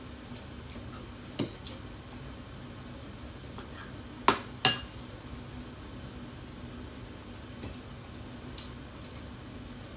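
Metal forks and spoons clinking against bowls and plates while eating: a sharp clink about one and a half seconds in, then two loud ringing clinks in quick succession near the middle, with a few light taps after, over a faint steady hum.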